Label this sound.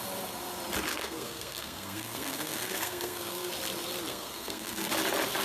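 vacuum cleaner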